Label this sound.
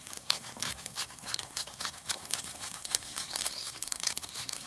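sizzling meat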